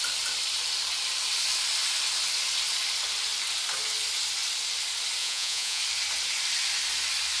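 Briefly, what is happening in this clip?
Whole tomatoes frying in hot mustard oil in a kadhai, a steady sizzle as they are turned over with a spatula.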